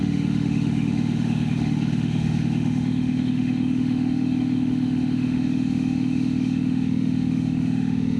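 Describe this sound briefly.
A 1993 Toyota Corolla's four-cylinder engine, fitted with an aftermarket full exhaust (tubular header and titanium muffler), idling steadily and evenly with no revving.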